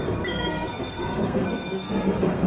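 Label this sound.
crossing bell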